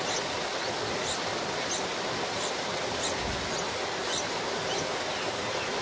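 Steady outdoor background hiss with faint, short high-pitched chirps repeating about every half second.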